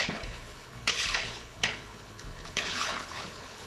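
A metal spatula scraping and knocking against the inside of a large metal degh as chicken pieces are stirred through hot oil and masala, about one stroke a second, over a steady sizzle of frying.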